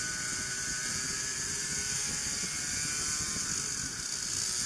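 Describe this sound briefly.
Racing go-kart engines heard on board at speed.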